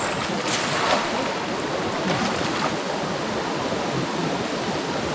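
Steady wash of river water flowing over a shallow, rocky riffle.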